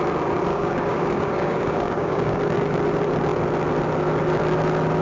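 Convertible car driving at highway speed with the top down: a steady engine drone under loud wind and road noise, the engine tone shifting slightly near the end.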